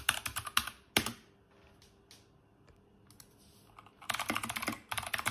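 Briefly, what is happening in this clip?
Fast typing on a mechanical keyboard with Zeal Clickiez clicky switches, an NK65 Entry Edition with its silicone dampening removed, fitted with KAT-profile keycaps: a dense run of sharp clicks with brief breaks between bursts.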